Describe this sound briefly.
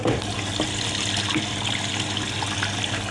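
Arcelik 7103 front-loading washing machine tumbling a wet load: steady motor hum with water sloshing and a few sharp clacks.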